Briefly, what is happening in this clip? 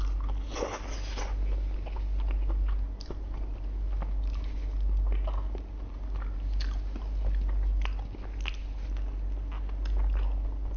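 Close-miked eating sounds: wet chewing and lip smacking on soft durian flesh and sticky rice, with small clicks throughout over a steady low hum.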